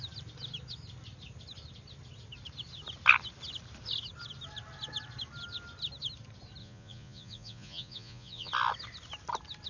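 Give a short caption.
Newly hatched chicks peeping constantly in rapid high cheeps.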